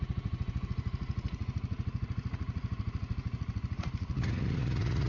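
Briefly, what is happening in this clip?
Honda XR650L's air-cooled single-cylinder four-stroke engine idling with an even, quick beat.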